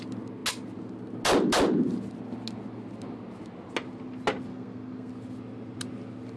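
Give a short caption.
Pistol shots fired in quick pairs, each loud report ringing out in the enclosed range, with a few fainter sharp cracks between them over a steady background hum.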